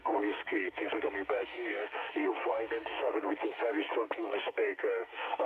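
An on-air voice received on a 10-metre single-sideband contact, played through a President Washington 10/12 m transceiver's speaker. It talks without a break and sounds thin and narrow, with no deep bass or bright top, as radio speech does.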